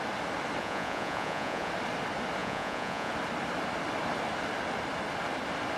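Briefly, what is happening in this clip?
A hand pruning saw cutting through a tree branch in quick back-and-forth strokes.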